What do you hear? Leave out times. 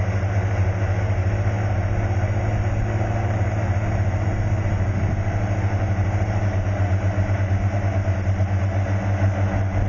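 Motor and rotor of a T580 single-rotor RC model aircraft, heard through its onboard camera in flight: a loud, steady, unchanging drone with a strong low hum.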